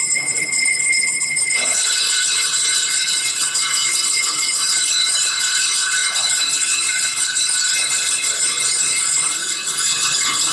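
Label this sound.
bell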